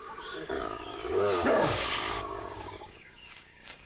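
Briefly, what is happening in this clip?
African wild dogs twittering and squealing in their excited pre-hunt greeting, many short wavering high calls overlapping.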